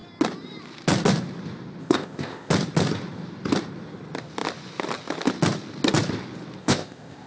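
Aerial fireworks shells bursting in an irregular rapid series, about two sharp bangs a second, each with an echoing tail.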